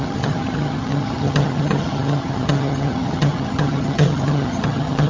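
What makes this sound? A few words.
locking knob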